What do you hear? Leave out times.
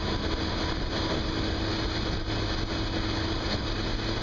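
Yamaha FJR1300 sport-touring motorcycle's inline-four engine running steadily at cruising speed, mixed with steady wind and road noise.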